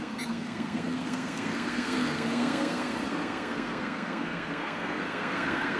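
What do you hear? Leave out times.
Hot air rework station blowing a steady rushing hiss over the logic board, heating the flux-covered pads.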